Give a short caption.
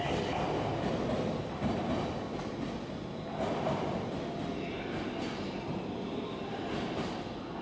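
SAT721 series electric train pulling away from the platform, its motor whine rising slowly in pitch as it gathers speed, over the rumble and clacking of wheels on rails.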